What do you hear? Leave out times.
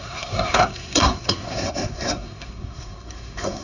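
Slotted spatula scraping and knocking against a nonstick wok as soft scrambled eggs are scooped out, in short separate bouts of scrapes and taps over a low steady background.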